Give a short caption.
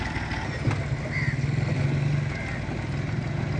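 New Holland Fiat 480 tractor's diesel engine running.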